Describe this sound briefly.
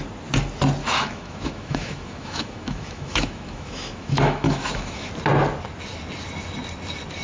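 Hands kneading soft bread dough, slapping and pressing it in a stainless steel bowl and against a wooden board.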